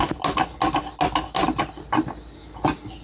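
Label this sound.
router housing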